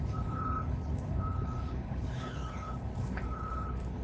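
Electric forklift's warning beeper sounding as it moves: a single high beep repeating about once a second, over a steady low rumble.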